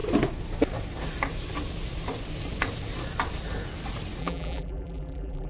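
Curry masala of tomatoes and curry leaves sizzling in oil in a stainless steel pressure cooker while a spatula stirs it, scraping and tapping against the pot. The sizzle cuts off abruptly about five seconds in, leaving a quieter stretch with one knock near the end.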